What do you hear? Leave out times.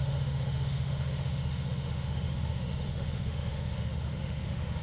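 A CN SD75I diesel locomotive's engine runs at power as it pulls away.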